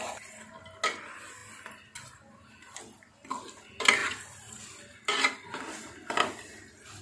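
Metal spatula scraping and clacking against a nonstick wok while stirring chicken pieces in spice paste, in uneven strokes about once a second.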